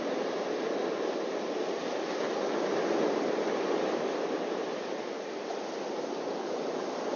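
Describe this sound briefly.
Ocean surf breaking on a sandy beach.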